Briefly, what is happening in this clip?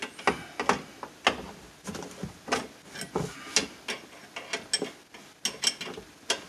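Small open-end or crescent wrench clicking and clinking against a compression-coupling nut as it is turned, lifted off and re-set again and again while the nut is tightened.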